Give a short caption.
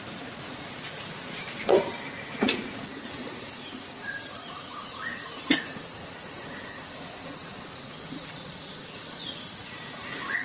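A steady, high-pitched chorus of forest insects.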